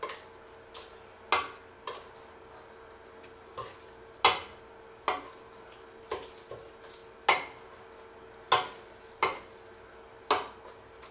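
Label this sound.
spoon and bowl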